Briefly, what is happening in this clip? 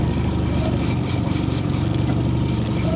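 Boat motor running steadily at trolling speed with scattered sharp clicks.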